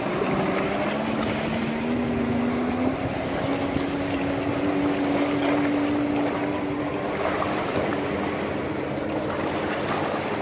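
Boat underway: the 165 hp Chevrolet six-cylinder engine of a MerCruiser sterndrive runs with a steady drone, over a continuous rush of water and wind.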